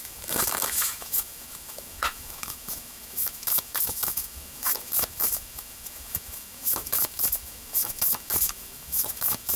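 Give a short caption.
Tarot cards being shuffled by hand.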